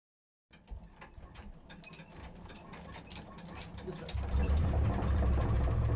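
Silence at first, then a boat's small inboard engine being worked to start with irregular mechanical clicks and rattles. It catches about four and a half seconds in and runs steadily.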